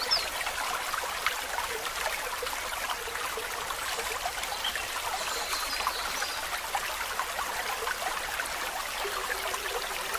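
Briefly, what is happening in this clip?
Water trickling and babbling steadily, like a small stream.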